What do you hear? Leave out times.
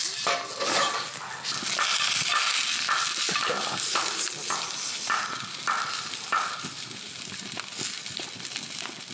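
Sausages sizzling in a skillet over a fire, with sharp clicks and a few short metallic clinks as they are turned with chopsticks against the pan.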